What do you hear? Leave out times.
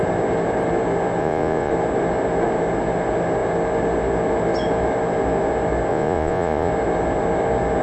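A steady machine-like hum with several fixed tones runs throughout.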